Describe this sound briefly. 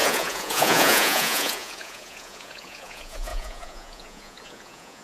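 River water splashing and sloshing as a man is immersed and raised back out in a baptism.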